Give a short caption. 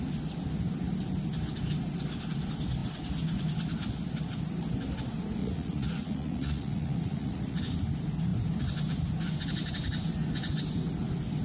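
Open-field ambience: a steady high-pitched drone over a low rumble.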